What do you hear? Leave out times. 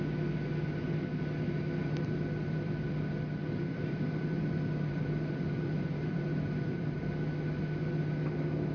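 Boeing airliner's jet engines heard from inside the cabin over the wing during the taxi, a steady hum with a thin whine.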